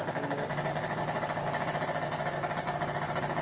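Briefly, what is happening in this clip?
Gilera DNA 50cc two-stroke moped engine through an aftermarket full-power exhaust, revved up and down with several throttle blips.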